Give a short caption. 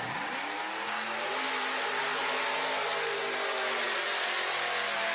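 Lifted mud bog truck's engine revving hard at full throttle as it charges through the mud pit.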